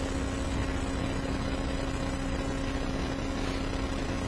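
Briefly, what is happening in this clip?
Steady room tone: a constant hiss with an unchanging electrical hum, no other events.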